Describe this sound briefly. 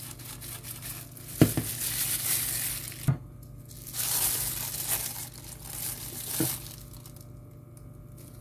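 Plastic bag worn over a hand crinkling as it rubs seasoning into a raw whole chicken.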